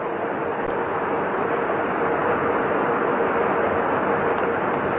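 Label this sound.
applause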